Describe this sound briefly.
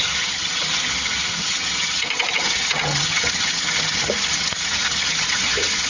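Onion and green chillies sizzling in hot oil in a metal kadhai while a spoon stirs, scraping and knocking against the pan now and then.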